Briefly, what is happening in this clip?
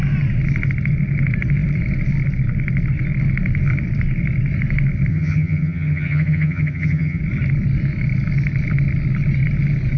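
Steady rumbling wind and movement noise on a camera travelling along the riverbank, with a constant low hum underneath.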